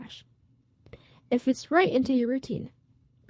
Sound effects > Objects / House appliances
PulseFuel Gummies
A short spoken commercial script recorded for a student media project. Clear English narration intended for promotional or marketing use.
marketing, studio, reading, voice, clear, narration, promo, spoken, voiceover, commercial, script, advertisement, english, female, word